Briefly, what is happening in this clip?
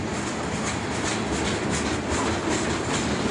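Freight train cars, covered hoppers and tank cars, rolling past, their steel wheels on the rails making a steady rumble.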